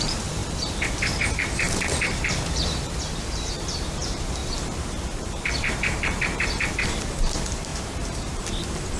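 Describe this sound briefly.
Wild birds singing and calling.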